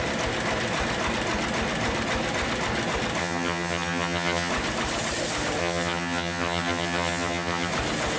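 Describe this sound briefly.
Sawmill band-saw machinery running steadily: a loud, unbroken mechanical din with a fast low rattle.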